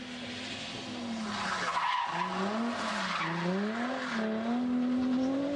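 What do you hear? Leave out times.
Rally car engine revving hard, its pitch repeatedly dropping and climbing through gear changes and braking, with tyre squeal and skidding at times.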